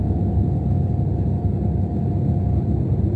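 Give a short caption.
Scania K410 coach's rear-mounted Scania DC13 inline-six diesel running steadily at cruise, heard from inside the lower deck: a low drone with a faint steady whine above it.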